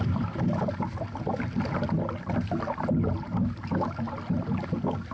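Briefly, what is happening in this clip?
Lake water lapping and sloshing right at the microphone as a kayak moves through calm water, a steady, choppy wash of small splashes.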